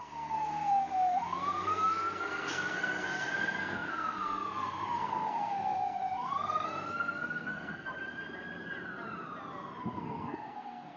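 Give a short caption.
Emergency vehicle warning devices on responding fire apparatus.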